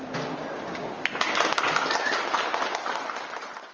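Small audience clapping, starting about a second in over the steady hum of a subway station concourse, then fading out near the end.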